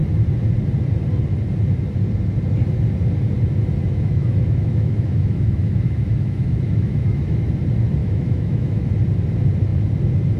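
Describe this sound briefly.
Steady cabin noise of a Boeing 747-8i descending: a low rumble from its GEnx engines and the airflow past the fuselage, heard from a window seat over the wing, with faint steady whining tones above it.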